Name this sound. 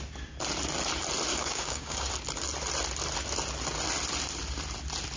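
wrapping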